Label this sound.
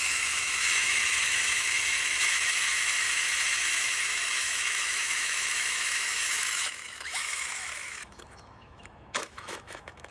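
RC car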